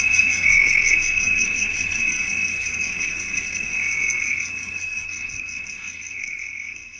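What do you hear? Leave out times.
Crickets chirping in a steady high trill.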